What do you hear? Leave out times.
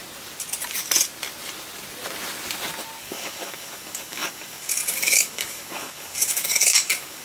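Pinking shears snipping through cotton fabric.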